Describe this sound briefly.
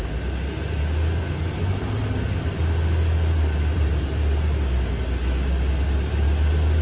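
2017 IC CE school bus engine running under way, heard inside the passenger cabin as a steady low drone over road noise.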